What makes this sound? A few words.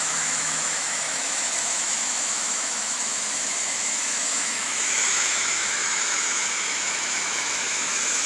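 rain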